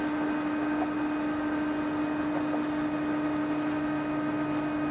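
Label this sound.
diesel locomotive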